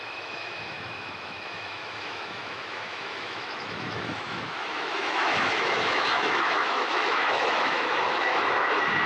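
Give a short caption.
An Embraer E-Jet airliner's twin turbofan engines run at takeoff power through the takeoff roll and climb-out. A high steady whine comes first.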